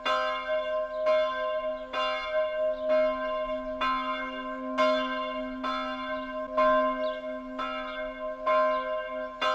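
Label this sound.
bell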